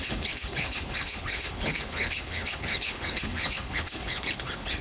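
A small rubber squeeze toy squeezed over and over in the hand, giving a quick run of short high squeaks at about five a second that thin out near the end.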